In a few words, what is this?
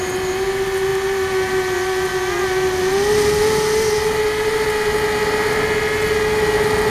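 drone motors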